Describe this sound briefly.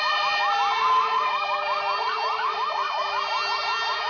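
Several fire engines' sirens sounding at once as a column of fire vehicles passes.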